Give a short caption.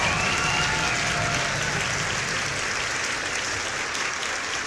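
A Boeing 737's jet engines passing close on final approach.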